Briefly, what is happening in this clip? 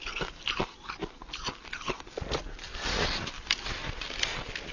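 Dry freezer frost being bitten and chewed.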